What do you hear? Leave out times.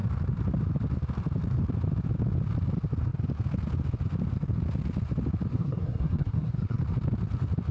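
Steady low rumble of a car driving along a road, road and wind noise heard from inside the car.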